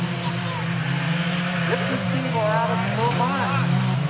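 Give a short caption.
Engines of small pickup race trucks revving hard on a dirt-and-grass track.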